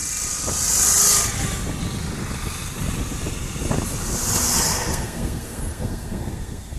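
Traffic passing on a highway: a steady low rumble, with two brief high tyre hisses that swell and fade, about one and four and a half seconds in.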